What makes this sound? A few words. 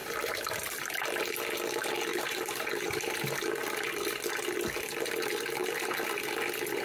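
water tap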